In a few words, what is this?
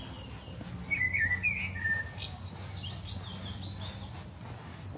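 bird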